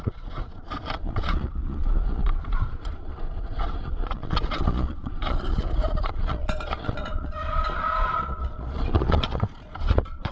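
Rumbling wind and handling noise on a moving camera's microphone, with many scuffs and knocks from movement.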